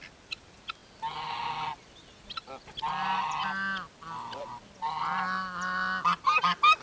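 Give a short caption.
Domestic geese honking.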